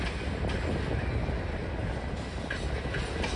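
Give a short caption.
Freight train of covered hopper cars rolling past at trackside: a steady rumble of cars and trucks, with the wheels clicking over rail joints.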